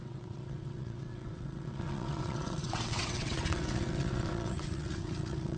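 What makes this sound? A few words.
motorcycle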